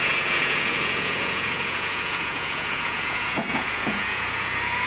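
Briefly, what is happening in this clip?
Heavy diesel engines running, their pitch slowly rising and falling as they rev.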